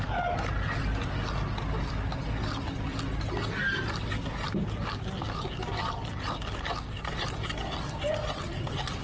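A metal spoon stirring a liquid custard mix of beaten egg and palm sugar in a stainless steel pot, with frequent light clicks and scrapes of the spoon against the pot. Chickens cluck a few times in the background, loudest right at the start.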